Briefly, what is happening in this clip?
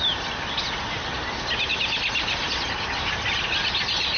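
Small birds chirping and twittering on and off throughout, over faint outdoor background noise.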